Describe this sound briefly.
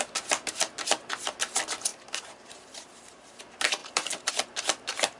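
A deck of tarot cards being shuffled by hand: a rapid run of crisp card clicks.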